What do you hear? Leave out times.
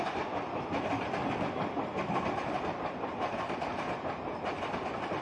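Eastern Railway EMU suburban train passing close by: a steady rumble of wheels on rail with a regular clickety-clack as the wheels cross rail joints.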